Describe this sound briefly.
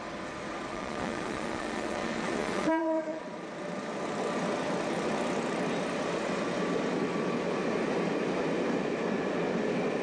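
British Rail Class 87 electric locomotive hauling InterCity coaches past.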